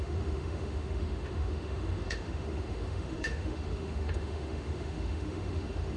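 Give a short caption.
A metal spoon clinking and scraping against the inside of a glass jar as sourdough starter is stirred and scooped.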